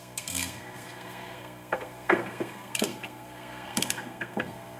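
Hand ratchet clicking in a few short runs, with metal tool clinks, as it turns a rear anti-roll bar link fastener, over a steady low hum.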